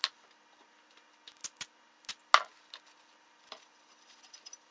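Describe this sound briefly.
Scattered sharp clicks and taps, a couple of dozen at uneven intervals, from a small hand tool and parts knocking against the cast-aluminium crankcase of a Polaris SLT780 two-stroke engine during bench work. Under them is a faint steady hum.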